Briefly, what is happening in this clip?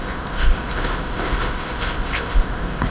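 A trading-card pack wrapper is torn open and crinkled, in two crackly spells.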